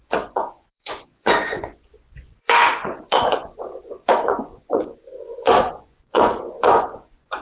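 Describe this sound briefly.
Scattered metal clanks, clicks and knocks from tooling being handled and fitted at a Bridgeport milling machine.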